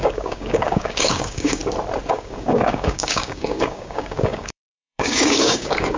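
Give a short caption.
Close-miked mukbang eating sounds.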